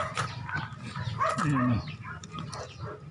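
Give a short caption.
A dog barking several times on and off, over a steady low hum.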